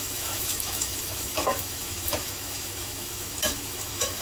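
Beaten egg and toast frying in a pan with a steady soft sizzle, and a few light clicks of a spatula against the pan.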